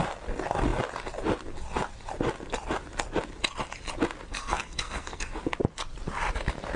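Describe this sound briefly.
Close-miked biting and chewing of a block of foam ice with a frosty top: a steady run of crisp crunches and crackles, one after another.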